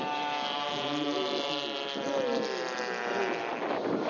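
Piston engines of giant-scale radio-controlled warbird models running on the runway, several droning tones shifting in pitch, with a rush of noise about four seconds in.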